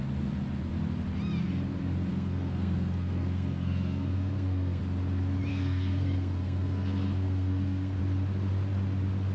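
A boat's motor running steadily at cruising speed, with a few short, high, squeaky calls heard over it.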